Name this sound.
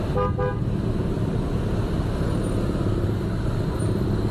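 vehicle horn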